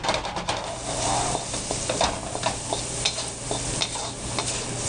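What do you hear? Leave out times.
Scrambled eggs sizzling in hot oil in a wok while a wooden spatula stirs them, scraping and tapping against the pan many times, over a steady low hum.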